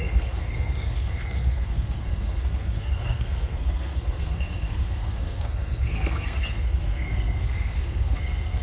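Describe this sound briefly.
Forest ambience: insects buzzing steadily and birds chirping over a steady low rumble.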